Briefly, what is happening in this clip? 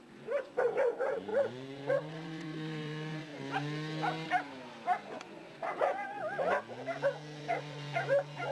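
A dog barking and yelping in short repeated calls, over two long, low drawn-out calls.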